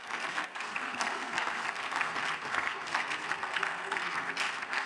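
Parliamentary applause: many members clapping together in a steady patter, easing off near the end.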